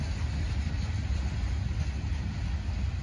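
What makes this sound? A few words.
locomotive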